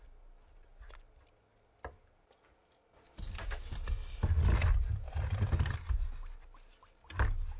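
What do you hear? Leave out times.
Workshop handling sounds: scattered light clicks and taps.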